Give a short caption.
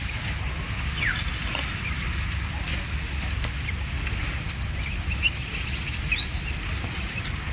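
Open-field ambience: a steady high-pitched insect drone, with scattered short bird chirps and calls over a faint low rumble.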